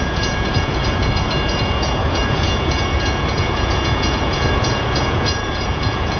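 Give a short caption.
A grade-crossing bell rings as an Amtrak train approaches, its diesel rumble growing louder.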